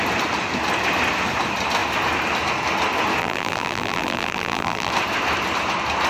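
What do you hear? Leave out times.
Indian Railways EMU local train passing close at speed: a loud, steady rush of wheel-on-rail noise with rapid clicks as the coaches go by.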